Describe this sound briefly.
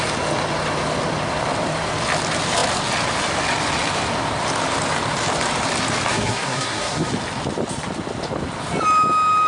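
Mack E7 12.0-litre inline-six turbo diesel of a 1995 Mack RD690S mixer truck running as the truck drives slowly.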